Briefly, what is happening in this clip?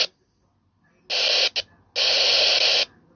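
ICOM handheld airband receiver's speaker playing air traffic control radio.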